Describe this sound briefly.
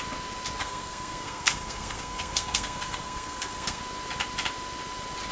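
Computer keyboard being typed on: faint, irregular keystroke clicks as a filename is entered. A steady faint high tone sounds underneath.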